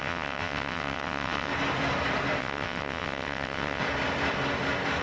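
Old belt-driven lathe in a line-shaft machine shop, running steadily while turning a cut on a metal shaft, with a steady hum under the machinery noise.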